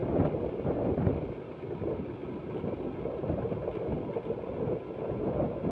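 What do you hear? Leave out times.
Wind rushing and buffeting over the microphone of a moving motor scooter, with the scooter's running noise underneath.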